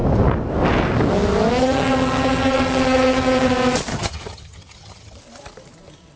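DJI Phantom 2 quadcopter falling out of control. Wind rushes past, then the whine of its motors and propellers rises in pitch and holds steady. About three and a half seconds in, a sharp impact cuts the whine off as the drone crashes.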